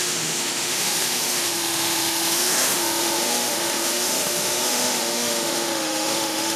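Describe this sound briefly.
Husqvarna 323R brushcutter's two-stroke engine running under load as its spinning head cuts through dense dandelions and couch grass, the engine pitch wavering up and down as the load changes.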